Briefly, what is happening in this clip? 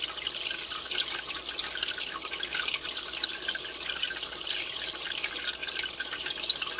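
Aquarium water trickling and bubbling steadily, a continuous fine splashing hiss with tiny crackles.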